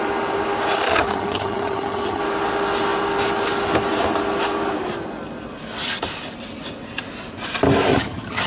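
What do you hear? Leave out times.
A small motor humming steadily with several overtones.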